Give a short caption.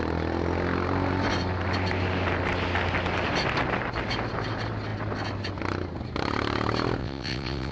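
Onboard sound of a quad bike (ATV) ridden on a dirt track: its engine's revs rise and fall through the corners and straights.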